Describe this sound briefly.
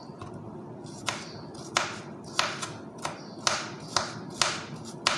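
Kitchen knife slicing a cucumber on a plastic cutting board.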